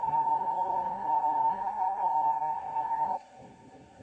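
Steam locomotive whistle of the Peppercorn A1 Tornado, one long steady blast sounding several notes together, cutting off suddenly about three and a half seconds in. A faint low rumble follows.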